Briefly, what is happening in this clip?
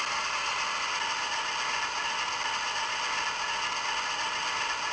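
ESU LokSound sound decoder in a Hornby OO gauge Class 60 model locomotive playing a diesel engine running sound through its small 23 mm speaker. The sound is steady, and the locomotive is standing still.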